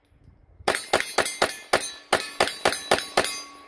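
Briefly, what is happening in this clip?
Semi-automatic 9mm Glock pistol fired from a CAA Micro Roni Gen 2 carbine chassis: one shot.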